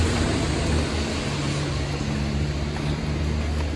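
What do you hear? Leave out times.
A motor vehicle's engine running close by.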